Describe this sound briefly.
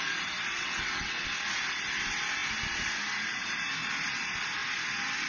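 Stone turning lathe running and cutting stone: a steady, loud grinding noise that holds at an even level throughout.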